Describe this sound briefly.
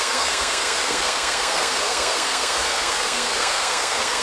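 Steady rushing of a mountain stream's water pouring through the rocky pools.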